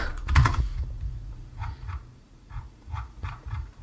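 Typing on a computer keyboard: a run of separate keystrokes, mostly in the second half.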